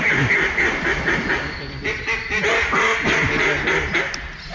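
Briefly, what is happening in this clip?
Duck calls blown in mallard-hen style.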